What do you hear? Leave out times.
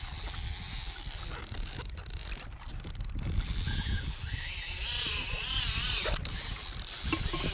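Heavy conventional fishing reel's drag buzzing as a hooked giant trevally takes line, in two long runs.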